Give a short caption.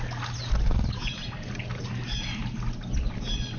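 Many small songbirds chirping and calling, with short high chips and twitters throughout, over a steady low hum.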